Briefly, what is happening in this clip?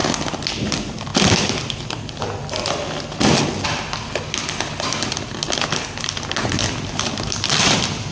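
Plastic snack bag crinkling as a toddler's hands pull and squeeze its top, trying to tear it open: irregular crackles.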